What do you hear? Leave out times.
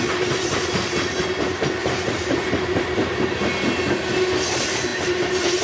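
Loaded-length coal train's open-top cars rolling past, steel wheels clicking over the rail joints in a steady clickety-clack, with a continuous steady tone from the wheels and rails over the rolling noise.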